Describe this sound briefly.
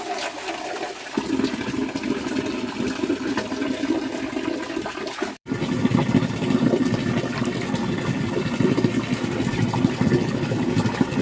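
Water rushing steadily.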